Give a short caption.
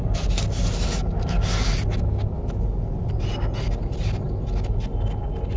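Pink craft paper being torn by hand in a few short rips, with crackling and rustling as the paper is handled, over a steady low hum.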